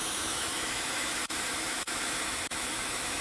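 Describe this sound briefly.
Quick 861DW hot air rework station blowing a steady hiss of hot air onto a fluxed chip, heating its solder so the chip can be lifted off the logic board with tweezers.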